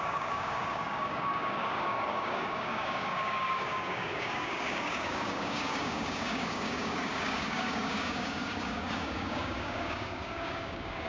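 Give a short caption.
Boeing 777-200ER's GE90 turbofan engines at takeoff power as the airliner lifts off and climbs past.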